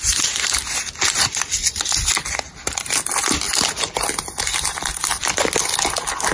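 Crinkling and tearing of a Reese's peanut butter cup's plastic wrapper being unwrapped by hand: a dense, irregular crackle that dies away shortly before the end.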